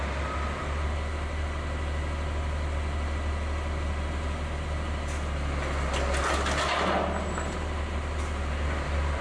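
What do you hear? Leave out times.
Track-renewal train's engine running with a steady low hum.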